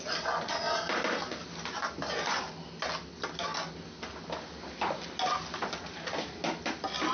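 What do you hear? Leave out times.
Metal spoon clinking and scraping against a ceramic serving dish and a metal pan as thick curry sauce is spooned out: a string of irregular clinks and knocks.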